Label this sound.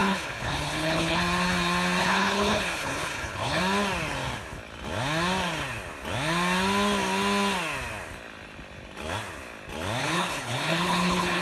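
chainsaw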